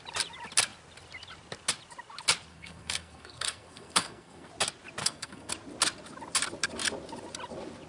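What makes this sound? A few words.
staple gun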